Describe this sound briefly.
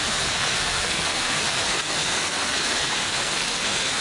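Steady rush of falling water, even and unbroken.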